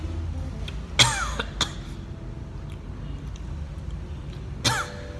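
A man coughs twice, about a second in and near the end, while eating a spicy crispy fried grasshopper; the chili heat sets him coughing.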